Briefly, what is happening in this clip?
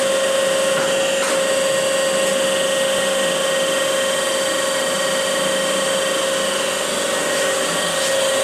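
Birdi special-purpose milling machine running steadily: a constant machine hum with one clear steady whine, and a few faint clicks.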